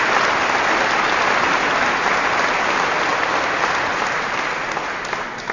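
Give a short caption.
Concert audience applauding.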